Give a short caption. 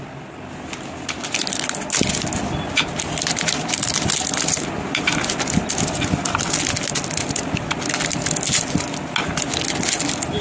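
Crinkling and crackling of plastic candy wrappers as they are twisted open and pulled off the sweets by hand, with a few separate sharp clicks.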